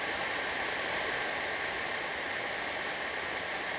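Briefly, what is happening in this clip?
Motor and propeller of a Tornado FPV model plane, heard from a GoPro on the plane's nose.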